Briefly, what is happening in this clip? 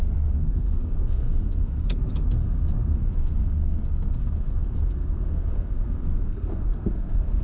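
Steady low rumble of a car driving slowly, heard from inside the cabin, with faint clicks and rattles scattered through.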